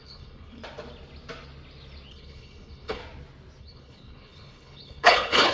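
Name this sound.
knocking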